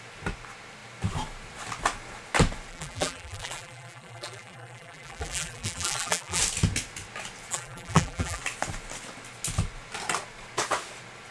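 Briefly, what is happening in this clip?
Foil trading-card packs and their cardboard box being handled.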